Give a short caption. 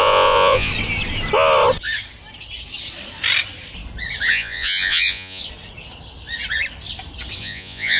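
Ducks calling: rapid chattering calls broken by a short gap.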